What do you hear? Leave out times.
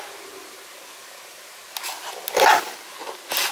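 Handling noise from a small handheld compact camera being moved and fiddled with: scattered short rustles and small clicks.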